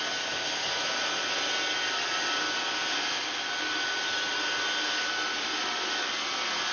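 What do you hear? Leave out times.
iRobot Roomba robot vacuum running: a steady whir of its motor and brushes with a faint high whine, broken by a few brief knocks.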